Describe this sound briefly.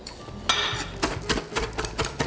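Chef's knife rapidly chopping fresh parsley and cilantro on a wooden cutting board: quick, even taps of the blade on the wood.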